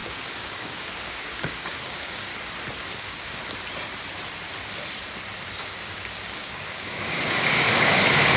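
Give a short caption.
Heavy rain falling steadily on a wet paved patio, with scattered individual drips.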